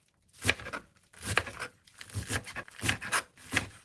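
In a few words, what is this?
knife chopping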